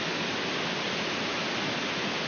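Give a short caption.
Waterfall cascading down sloping rock slabs into a pool: a steady, unbroken rush of water.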